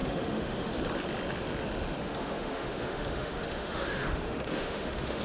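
Spinning reel cranked steadily to bring a hooked fish in: a continuous ratcheting, whirring rattle of the reel's gears.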